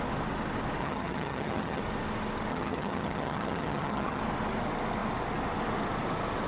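Steady background road-traffic noise with a faint, steady low hum, unchanging in level.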